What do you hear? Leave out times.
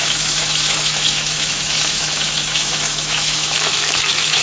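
Floured chicken thigh pieces shallow-frying in a frying pan of hot salad oil.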